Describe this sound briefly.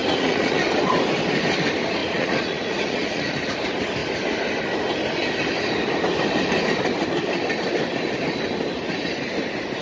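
Cars of a CSX mixed freight train rolling past: loud, steady noise of steel wheels running on the rails, swelling and easing slightly as the cars go by.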